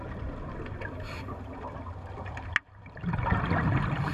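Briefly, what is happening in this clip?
Scuba diver breathing through a regulator underwater.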